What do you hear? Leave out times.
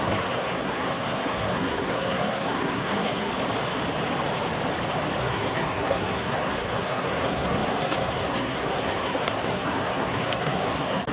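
Steady rushing noise of running water.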